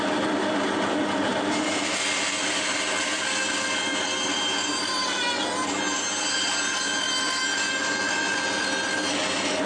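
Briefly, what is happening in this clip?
Band saw running steadily while its blade cuts small pieces of wood fed by hand.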